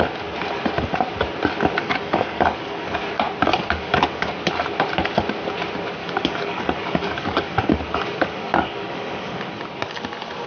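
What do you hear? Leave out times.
Hands working fish and masala in a plastic tub.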